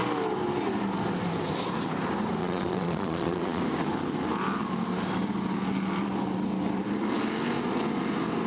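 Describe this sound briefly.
Several speedway hot rod engines racing together on a dirt track. A loud, steady din, with engine notes rising and falling as the cars accelerate and back off.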